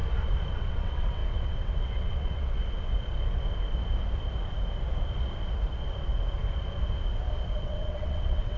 Stadtgarten, Köln - trains and tree crickets
radio aporee ::: field radio - an ongoing experiment and exploration of affective geographies and new practices in sound art and radio.
(Tascam iXJ2 / iphone, Primo EM172)